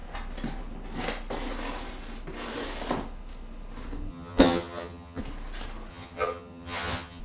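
Cardboard box flaps being pulled open and handled: a run of scraping and rustling of cardboard, with one sharp knock a little past halfway.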